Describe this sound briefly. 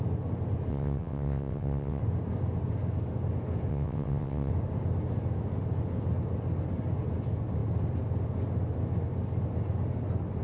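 Steady wind rumble buffeting the microphone, a deep continuous noise without any distinct tone.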